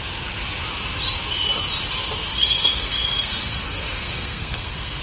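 Rural outdoor ambience: a steady low rumble with a few faint, thin high chirps about one and a half to three and a half seconds in.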